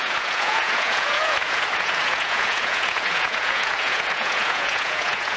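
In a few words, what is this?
audience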